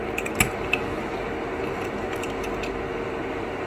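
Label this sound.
model car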